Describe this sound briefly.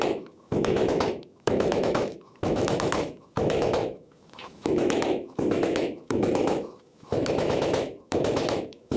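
Claw hammer striking an impact socket to drive M6 prong T-nuts into recessed holes in an MDF spoilboard.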